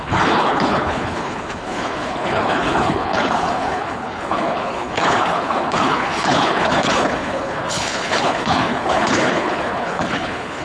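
Padel rally: the ball is struck by rackets and bounces on the court, a string of about a dozen sharp hits at irregular spacing, with faint voices behind.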